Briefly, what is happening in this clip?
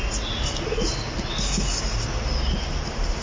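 Birds calling in the background: scattered high chirps and short whistles, with the low cooing of a dove.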